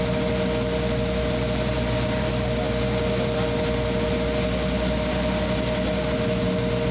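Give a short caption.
Embraer 175's twin GE CF34-8E turbofan engines running at taxi power, heard inside the cabin: a steady engine drone with two held tones over a low rumble.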